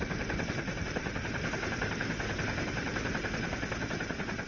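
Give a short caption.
Search and rescue helicopter in flight heard from its open door: a loud, steady, rapid rotor chop under a high, steady engine whine.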